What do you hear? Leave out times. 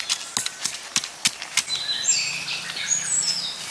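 Stone pestle pounding fresh turmeric root in a stone mortar.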